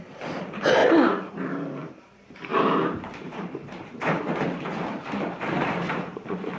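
Standard poodle puppies growling and crying as they play, the loudest cry about a second in, with the clatter of plastic ball-pit balls being pushed about in the later seconds.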